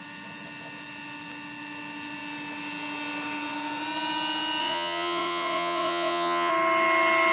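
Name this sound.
model airplane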